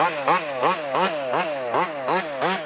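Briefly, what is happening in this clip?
Taylor RC 35cc two-stroke gas engine in a 1/5 scale RC car being revved over and over.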